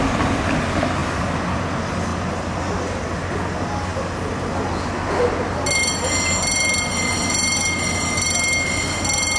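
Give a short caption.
Railway station platform ambience.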